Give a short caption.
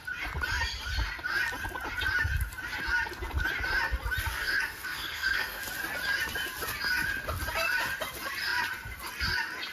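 Chickens clucking on and off in a steady run of short calls.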